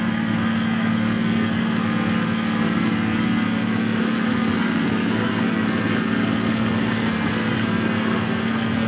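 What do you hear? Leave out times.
John Deere self-propelled forage harvester running while chopping maize, with a steady engine and chopper drone.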